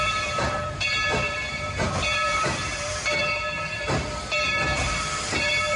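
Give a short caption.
Dollywood steam locomotive No. 70 drifting into the station.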